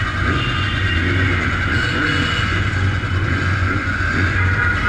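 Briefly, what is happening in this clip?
Motorcycle engines running steadily at low speed: a steady low drone.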